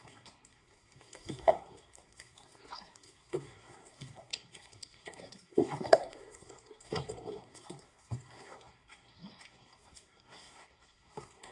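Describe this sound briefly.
Bull terrier chewing and gnawing a raw pork leg: irregular bites and crunches in bursts, with a couple of short pauses.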